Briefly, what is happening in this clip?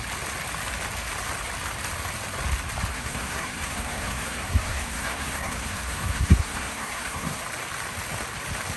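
Steady rushing noise like running water, with irregular low rumbles and a few soft thumps.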